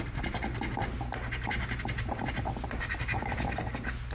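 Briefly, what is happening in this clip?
Scratch-off lottery ticket being scratched.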